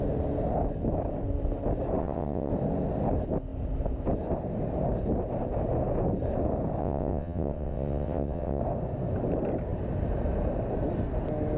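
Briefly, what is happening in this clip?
Motorcycle ridden at highway speed: heavy wind buffeting on the rider's camera microphone over the steady drone of the bike's engine.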